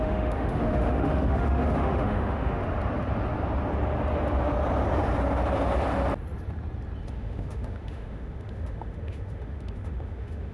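Running noise of a moving vehicle: a low rumble with a faint steady hum. It cuts off suddenly about six and a half seconds in, leaving quieter city street ambience.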